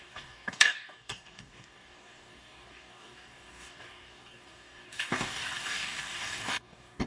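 Water poured from a saucepan into a large enamel stockpot: a steady splashing rush lasting about a second and a half near the end. A couple of light knocks about a second in.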